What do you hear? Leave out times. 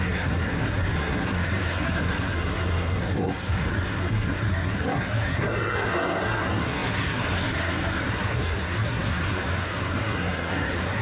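Freight train's container cars rolling past close by: a steady low rumble with wheels clattering over the rails.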